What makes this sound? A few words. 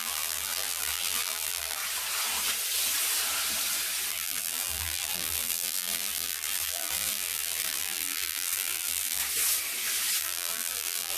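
shower head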